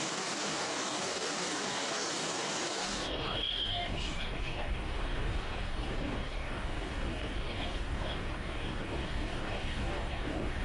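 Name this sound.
floodwater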